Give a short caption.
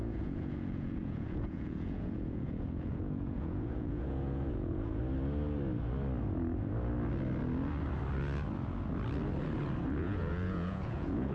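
Husqvarna FC350's single-cylinder four-stroke motocross engine at race throttle, its pitch rising and falling again and again as the throttle opens and closes.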